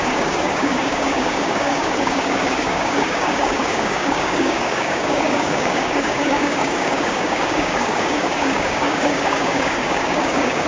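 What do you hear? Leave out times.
River water flowing steadily, an even rushing and trickling stream.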